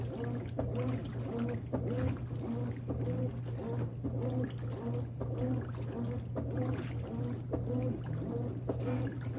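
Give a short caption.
Consul 13 kg top-load washing machine agitating a full tub of water and towels: a steady hum under rhythmic sloshing and swishing of the water.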